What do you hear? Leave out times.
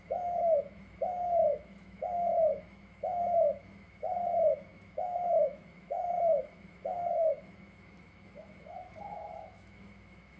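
Caged spotted doves cooing in a cooing match.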